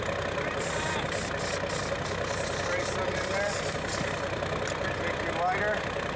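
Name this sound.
aerosol spray can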